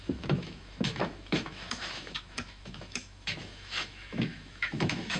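Lift control buttons being pressed over and over: about a dozen quiet, sharp clicks at uneven intervals. The stalled, powerless lift does not respond.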